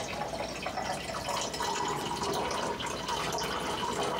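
Water being poured from a small cup into a glass tumbler, faintly trickling and dripping. The trickle gets fuller about one and a half seconds in.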